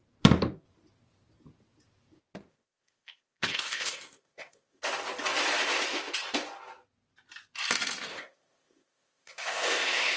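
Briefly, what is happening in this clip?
Kitchen handling sounds while setting up an ice bath: ice cubes clattering into a frying pan in short bursts.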